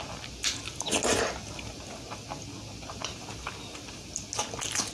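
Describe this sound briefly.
Close-miked eating sounds: a person chewing and crunching fried mirchi bajji (batter-fried chilli fritter) and dal-soaked rice.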